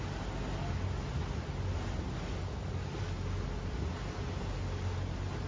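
River passenger boat under way: a steady low engine drone under the rush of its churning wake, with wind buffeting the microphone.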